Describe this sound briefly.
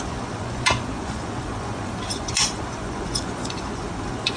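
Small plastic and die-cast parts of a 1:24 scale model car clicking and tapping as they are handled and pressed together: about a dozen sharp, scattered clicks over a quiet room hum.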